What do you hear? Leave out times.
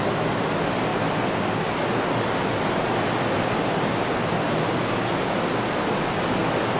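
Steady, even hiss with no other sound in it, unchanging throughout.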